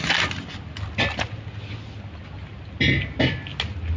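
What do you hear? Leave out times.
Kittens eating food off a flattened plastic food pouch: irregular small clicks, crinkles and chewing, with a small collar bell jingling now and then.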